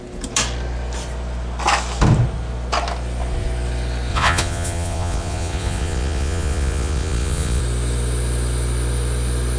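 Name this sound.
hot air station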